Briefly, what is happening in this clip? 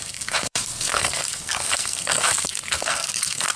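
Cleaver chopping raw pork large intestine on a wooden chopping block: sharp knocks at irregular intervals over a steady low hum.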